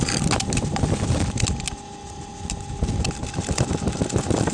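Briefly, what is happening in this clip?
Brass pipe fittings being handled and threaded together by hand: irregular metal clinks and taps with rubbing and handling noise, over a steady faint high hum.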